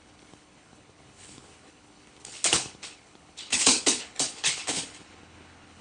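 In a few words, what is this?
crow footsteps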